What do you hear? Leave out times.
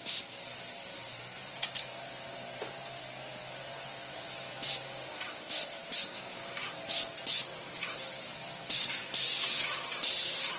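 Paint sprayer spraying exterior brick.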